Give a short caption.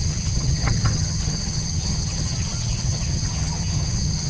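A steady, high-pitched drone of insects calling together, over a low rumble.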